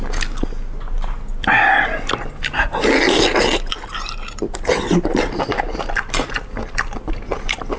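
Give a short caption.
Close-miked chewing and wet mouth sounds of a man eating large sea snail meat pulled from the shell, with frequent sharp clicks throughout.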